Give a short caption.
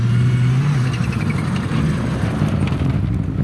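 Mitsubishi Lancer Evolution rally car at full throttle on a loose gravel stage, passing close by with its tyres crunching over the gravel. As it pulls away it accelerates up through the gears.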